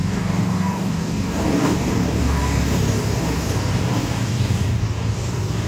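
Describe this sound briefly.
Steady low rumble of a motor vehicle engine running, unbroken and even in level.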